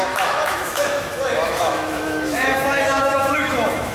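People's voices talking and calling out, with one long drawn-out call in the second half.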